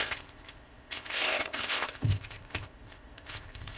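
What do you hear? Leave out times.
Football trading-card pack wrappers crinkling and tearing open, with cards being handled, in irregular rustles and clicks.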